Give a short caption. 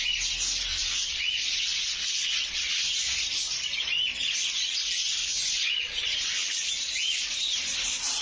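Many caged budgerigars chirping and chattering together: a dense, unbroken chatter of overlapping high chirps.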